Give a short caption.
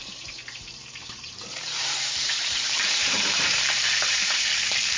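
Dried milkfish frying in boiling oil.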